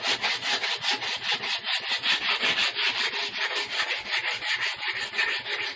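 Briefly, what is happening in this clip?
A wooden axe handle being hand-sanded with a yellow sanding block: quick back-and-forth rasping strokes.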